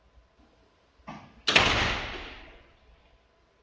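A single loud bang that echoes and dies away over about a second, with a softer knock just before it.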